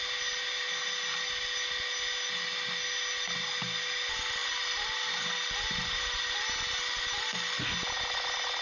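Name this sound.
motor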